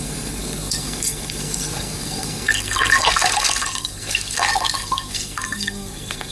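A wet cloth wrung out by hand over a basin: two faint clicks, then water splashes and drips back into the bowl in two bursts, about two and a half and four and a half seconds in.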